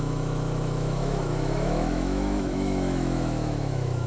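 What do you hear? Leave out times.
Motorcycle engine running at steady revs.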